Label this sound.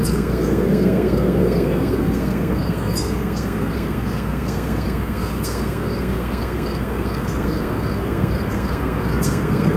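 insect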